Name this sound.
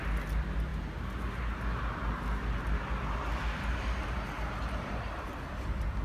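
wind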